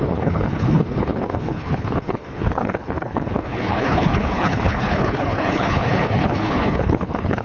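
Wind noise on the microphone over the running of a moving golf cart, the wind hiss growing louder about halfway through and easing near the end.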